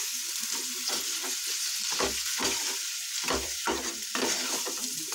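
Grated boiled potatoes sizzling in hot oil in a frying pan while a wooden spatula stirs them, scraping and knocking against the pan at irregular intervals.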